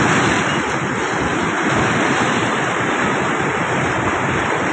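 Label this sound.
ocean waves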